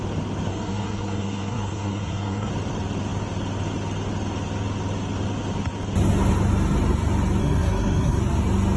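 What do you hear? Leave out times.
Long-tail mud motor (Mud-Skipper) driven by a 22 hp Predator V-twin engine running steadily at speed, pushing a jon boat.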